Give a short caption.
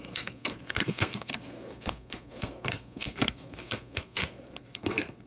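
Handling noise from hands at work.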